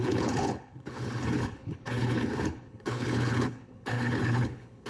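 Countertop blender pulsed in short bursts about once a second, six in all, chopping tomatoes, onion and garlic in chicken broth. It is run in pulses so the vegetables stay coarse, as if chopped by hand, not fully puréed.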